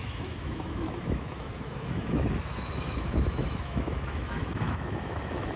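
Wind rushing over the microphone mixed with the steady noise of city road traffic, heard from the back of a moving motorbike.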